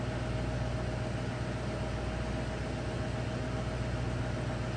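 Steady hum of the truck's Duramax V8 diesel idling, with a constant low drone and a thin steady tone above it.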